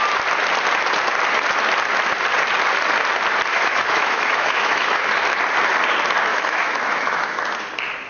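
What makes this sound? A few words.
audience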